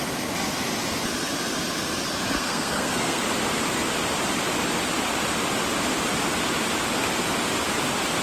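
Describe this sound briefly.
Water rushing down a small cascading waterfall over stepped rock ledges: a steady wash of white-water noise.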